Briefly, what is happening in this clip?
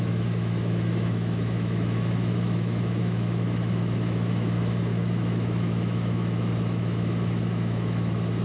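Small propeller plane's engine and propeller running steadily in cruise, heard from inside the cabin as a loud, even low hum that does not change.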